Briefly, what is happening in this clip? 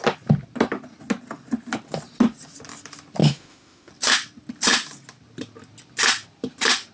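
Cordless caulking gun whirring steadily while it pushes out construction adhesive, in three runs.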